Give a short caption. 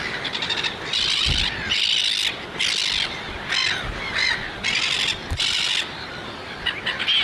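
A flock of wetland birds calling continuously in many overlapping voices.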